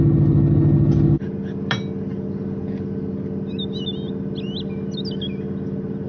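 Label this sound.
bird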